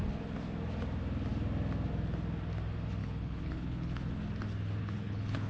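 Footsteps in sandals on a concrete walk, light ticks about twice a second, over a steady low hum.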